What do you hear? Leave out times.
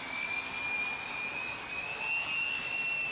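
Mini tricopter's three 18 g brushless motors spinning 7x6 slow-fly props in flight: a steady high whine that wavers slightly in pitch as the throttle changes.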